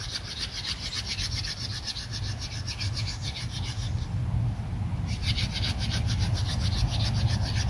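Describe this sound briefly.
Mullein-stalk hand drill twirled between the palms on a cedar hearth board: a faint, fast, rhythmic rubbing of wood on wood.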